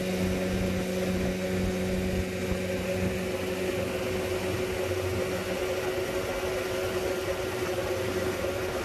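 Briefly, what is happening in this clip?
Boat motor running steadily.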